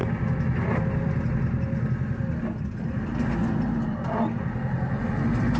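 Tractor engine running steadily under load while its front loader pushes snow, with a few faint knocks.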